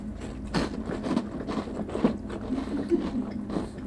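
Saltine crackers being bitten and chewed: a faint, irregular string of small crisp crunches.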